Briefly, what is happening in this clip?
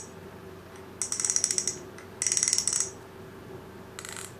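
Shimano Nasci 1000S spinning reel's drag clicking in eight short bursts of rapid clicks as the spool is turned by hand.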